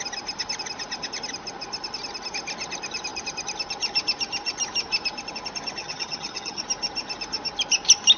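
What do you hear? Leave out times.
Eurasian three-toed woodpecker nestlings begging for food from inside the nest hole: a rapid, unbroken stream of high calls.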